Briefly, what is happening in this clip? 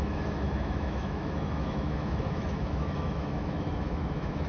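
City transit bus under way, heard from inside the cabin.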